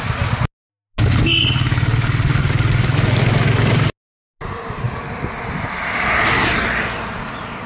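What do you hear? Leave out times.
Motorcycle on the move, heard from the pillion seat: a steady low rumble of engine and wind.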